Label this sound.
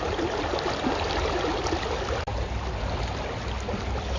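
river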